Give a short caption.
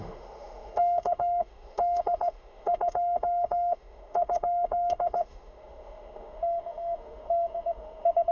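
Morse code (CW) tones from a Penntek TR45L transceiver at one steady pitch over band hiss: a distant station's keying comes through faintly for most of the time.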